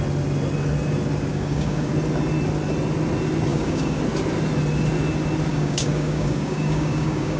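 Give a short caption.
Vehicle engine running steadily under load on a rough dirt climb, heard from inside the cab, with a faint high whine alongside.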